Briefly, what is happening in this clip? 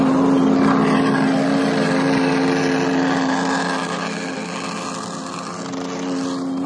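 Heavy diesel asphalt-paving machinery running steadily, a continuous engine drone with a steady low pitch.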